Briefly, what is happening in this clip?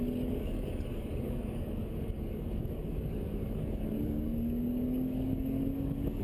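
Car engine heard from inside the cabin at track speed, under a steady wash of wind and tyre noise.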